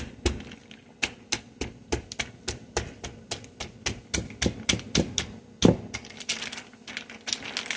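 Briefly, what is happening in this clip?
Fist pounding seasoned meat through a plastic bag.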